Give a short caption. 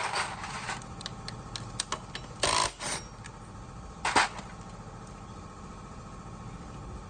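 Hand-tool work on a Honda scooter's aluminium CVT cover as it is tapped loose and pulled off the belt drive: scattered sharp knocks and clicks of metal on metal.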